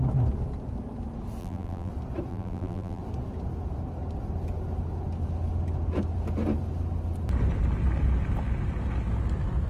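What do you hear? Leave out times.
Pickup truck driving on a wet road, heard from inside the cab: the engine hums low and steady with a few shifts in pitch, over tyre and road noise.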